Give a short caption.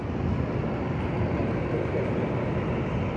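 Steady city street traffic noise.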